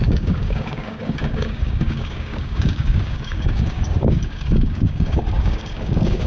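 A heavy tractor tire dragged over dirt and grass by a horse on a chain and singletree, making an uneven scraping noise with irregular knocks and chain clinks.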